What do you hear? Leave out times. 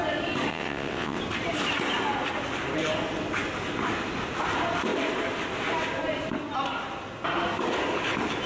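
Tennis balls struck by rackets in a doubles rally.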